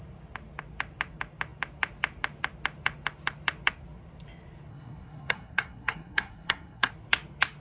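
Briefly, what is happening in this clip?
Sun-dried clay mud ball knocked against ceramic floor tile.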